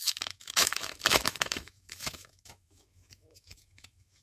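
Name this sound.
booster pack wrapper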